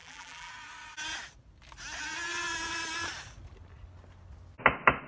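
Electric motors and gearboxes of a Huina 580 RC excavator whining in two spells as it drives and moves its arm, with a short harsh burst between them. Near the end come four sharp knocks in quick succession.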